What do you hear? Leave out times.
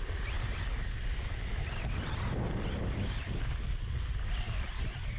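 Onboard sound of a LOSI Promoto MX electric 1/4-scale RC dirt bike riding across dry grass: a steady rush of wind and ground noise with a heavy low rumble on the bike-mounted camera.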